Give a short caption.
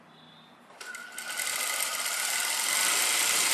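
Sewing machine stitching a seam.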